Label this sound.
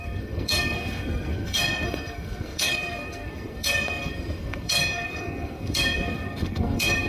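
crossing bell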